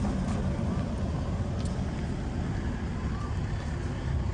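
Pickup truck engine running at low speed up the road, a steady low rumble with outdoor street noise.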